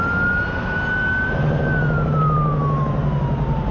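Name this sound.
siren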